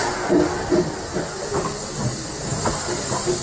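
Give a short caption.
Small narrow-gauge steam locomotive moving off, with steam hissing loudly from around its cylinders.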